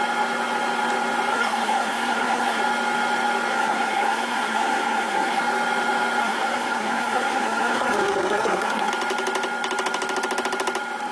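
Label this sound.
electric motor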